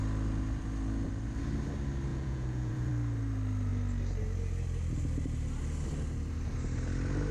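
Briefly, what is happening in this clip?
Motorcycle engine heard from the rider's seat while riding, its pitch rising and falling several times with throttle and gear changes, over a steady rush of wind noise.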